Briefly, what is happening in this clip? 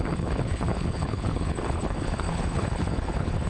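DJI Phantom 1 quadcopter's four propellers and motors running steadily and loudly, heard close from the aircraft itself as it lifts off and climbs.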